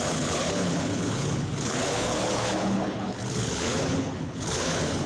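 Monster truck engines, supercharged V8s, revving hard in repeated surges about every second or so as the trucks drive on the dirt arena floor.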